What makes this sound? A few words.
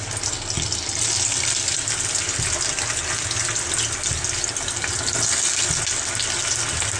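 frying food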